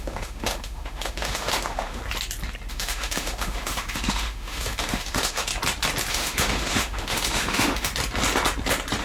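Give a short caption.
Packaging crinkling and rustling as merchandise pouches are handled and unwrapped, with irregular crackles throughout.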